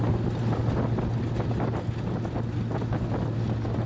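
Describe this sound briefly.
Snowmobile engine running steadily under way, with the rush of the track and wind noise.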